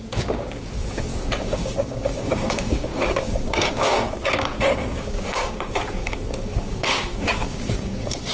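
Plastic Lego bricks and plates clicking and clattering as pieces are picked from a loose pile and pressed together on a tabletop, with irregular sharp clicks and knocks.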